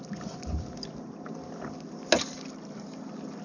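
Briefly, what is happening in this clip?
A boat's motor running steadily.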